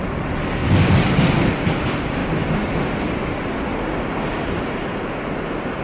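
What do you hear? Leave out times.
R160 subway car running through a tunnel, heard from inside the car: a steady rumble of wheels on the rails.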